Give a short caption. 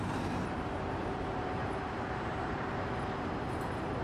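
Steady city street traffic: cars, taxis and buses running along a wide avenue.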